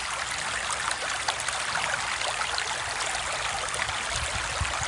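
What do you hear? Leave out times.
Aquarium water moving: a steady trickling with a fine crackle of bubbles, over a low rumble that swells now and then.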